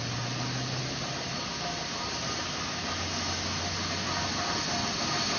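Two Queensland Railways BB18¼ class steam locomotives double-heading a train as it approaches: a steady running noise that grows slightly louder toward the end.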